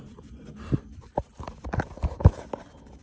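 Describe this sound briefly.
Handling noise from a handheld camera being moved over a desk: soft knocks, clicks and rustles.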